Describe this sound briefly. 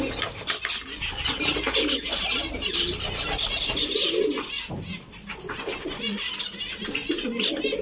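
A flock of zebra finches calling and chattering continuously, with a lower-pitched repeated call from a bird not in view running underneath.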